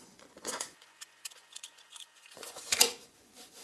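Small metal bolts being handled and pushed through the holes of a thin board: a few light clicks and taps, the sharpest about three seconds in.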